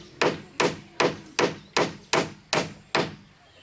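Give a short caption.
Hammer driving nails into wooden planks.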